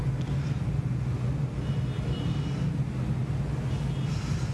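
Steady low rumble and hum of a running machine, with a short click near the end.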